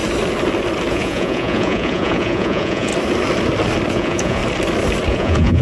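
Steady low hum and hiss inside a car cabin, the heater blowing with the engine running.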